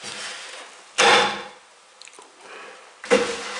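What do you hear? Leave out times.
Wooden chair parts being handled: a few brief scrapes and rubs, and two sharp wooden knocks.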